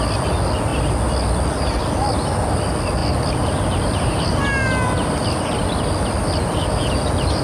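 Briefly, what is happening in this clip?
Domestic cats meowing on and off: a series of short, falling meows.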